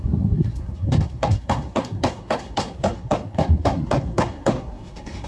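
Mallet tapping an aluminium fly screen frame, knocking a corner piece into the frame channel: about fourteen quick, sharp strikes at roughly four a second, then one duller thump near the end.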